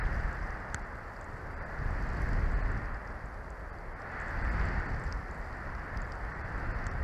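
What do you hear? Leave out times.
Gusty wind buffeting the outdoor nest-cam microphone in a snowstorm.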